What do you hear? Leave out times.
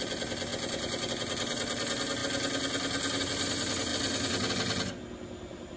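A wood lathe turning tool cutting into a spinning hawthorn burl cast in epoxy resin, making a loud, evenly pulsing scraping hiss.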